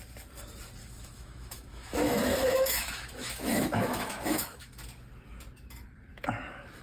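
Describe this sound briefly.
Hands handling plastic and silicone resin molds and cups on a work mat: scattered clicks and light knocks.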